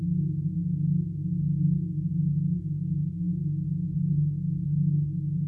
Old Concrete Rd, Penrith, UK - Wind in wires
Wind in electricity wires. recorded with 2x hydrophones